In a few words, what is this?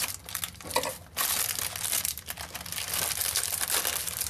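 plastic bag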